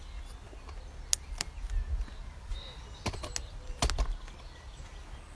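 Handling noise from the recording phone or camera being adjusted by hand: about half a dozen sharp clicks and taps, some in quick pairs, over a low rumble.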